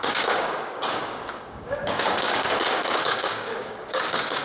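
Airsoft guns firing in quick strings of sharp snaps and clicks: a short burst at the start, a longer run in the middle, and a dense burst near the end.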